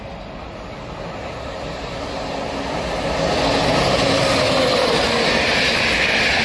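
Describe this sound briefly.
LNER intercity passenger train running through the station at speed.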